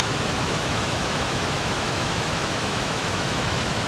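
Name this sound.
noise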